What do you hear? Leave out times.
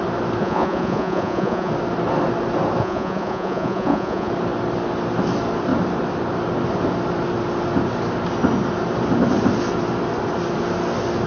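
Running sound inside a JR 211 series electric train moving slowly: a steady hum with a held tone.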